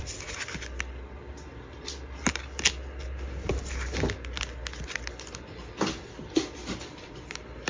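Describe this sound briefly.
Lo Scarabeo Radiant Wise Spirit tarot cards being flipped and slid off the deck one at a time: scattered sharp card snaps and light scraping of card stock against card, irregular and unhurried.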